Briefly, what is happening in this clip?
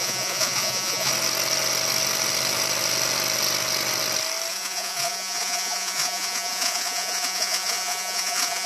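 Handheld electric angle grinder running continuously with its disc carving into a wooden hiking stick: a steady whine over a grinding hiss.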